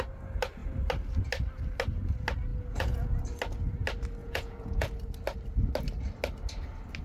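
A steady series of sharp blows from a hand tool striking in an even rhythm, about two a second, with a chopping character.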